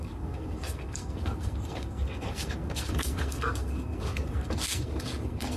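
A dog panting in short, irregular breaths over a low steady rumble.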